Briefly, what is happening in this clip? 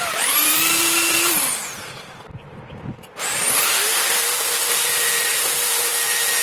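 Small electric drill running in bursts.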